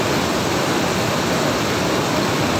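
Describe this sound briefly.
Fast-flowing floodwater rushing over a road, a steady loud rush of water that does not let up.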